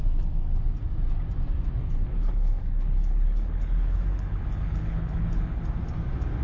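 Delivery truck's engine and road noise heard from inside the cab while driving, a steady low rumble that grows louder near the end.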